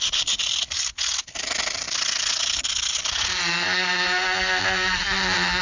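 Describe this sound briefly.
Abrasive paper rubbed by hand over a small metal part in quick back-and-forth strokes.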